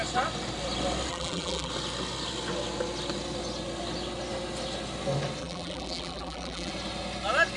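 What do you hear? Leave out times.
Diesel engines of a wheeled excavator and a farm tractor running at a steady idle.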